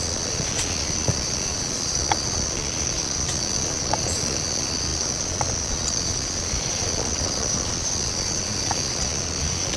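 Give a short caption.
A steady, high-pitched insect chorus trilling without a break.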